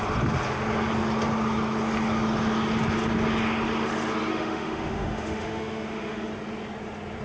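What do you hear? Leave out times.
A road vehicle passing and moving off: tyre and engine noise fading away, leaving a steady low engine hum that also fades.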